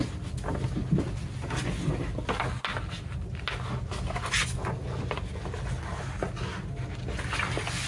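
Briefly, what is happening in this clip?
Paper rustling and soft handling noises as a glossy lyric booklet and printed insert are leafed through and laid flat, with irregular crinkles and taps over a steady low hum.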